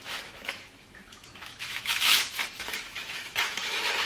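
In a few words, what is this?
aluminium foil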